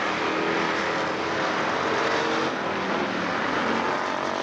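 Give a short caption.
Dirt-track stock car engines racing, several cars running together as the pack passes.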